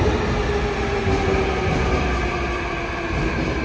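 Seoul Subway Line 2 electric train running into the station with a loud rumble, its motor whine falling steadily in pitch as it slows.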